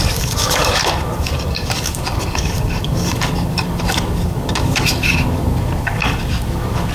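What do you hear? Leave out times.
Scattered metal clicks and short scrapes as a screwdriver and fingers work the clutch cable end loose from the bent-out tab on a motorcycle sprocket cover. Underneath is a low steady hum.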